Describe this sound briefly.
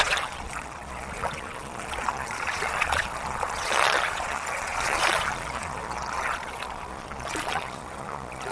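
Shallow, rocky stream rushing and splashing over stones, with louder surges at irregular moments.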